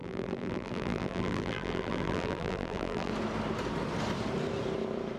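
Diesel bus engines running with street traffic, a steady loud rumble.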